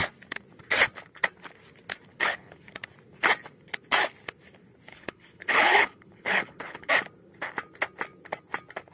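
Cordless drill-driver working self-tapping screws into a steel gate bracket: a string of short, irregular clicks and bursts, the longest about five and a half seconds in.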